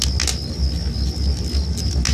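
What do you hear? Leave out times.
Wood campfire crackling.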